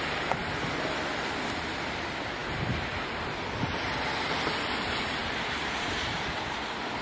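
Steady outdoor rushing noise of wind buffeting the microphone mixed with distant road traffic, with a few faint clicks.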